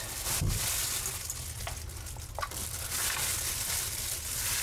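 Gloved hands squishing and rubbing raw chicken in a bowl: wet squelching with the crinkle of thin plastic gloves, a soft thump about half a second in and a couple of small clicks. The chicken is being washed with salt.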